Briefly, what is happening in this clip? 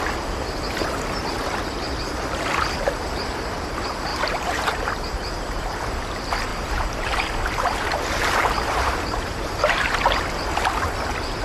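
Surf washing onto a shoreline.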